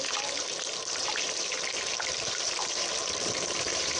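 Snakehead fish deep-frying in hot oil in a wok: a steady sizzle scattered with small crackles and pops.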